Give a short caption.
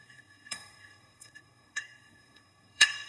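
A stirring utensil clinking against the side of a bowl while batter is stirred. Four ringing clinks.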